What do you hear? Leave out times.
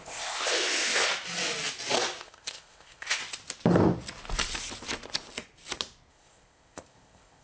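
Painter's tape being pulled off the roll in short tearing rips and rubbed down by hand along a rocket body tube and fins, with scattered handling knocks.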